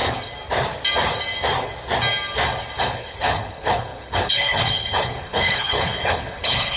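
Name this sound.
locomotive bell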